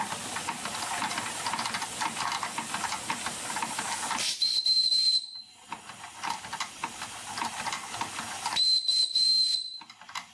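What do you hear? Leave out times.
Wilesco D24 toy steam engine running fast, its exhaust steam hissing with rapid, closely spaced beats.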